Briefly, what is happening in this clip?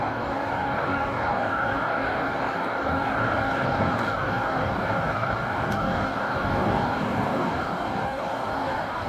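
Radio-controlled scale construction machines running.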